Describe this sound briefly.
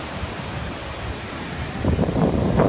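Steady rush of river water pouring over the stepped Pulteney Weir.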